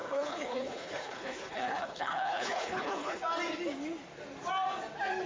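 Speech: several people talking, the words too unclear for the recogniser to catch.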